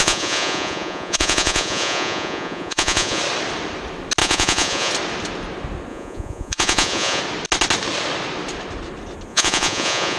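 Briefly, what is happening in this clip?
Belt-fed machine gun fired from its bipod in short bursts of three to six rounds.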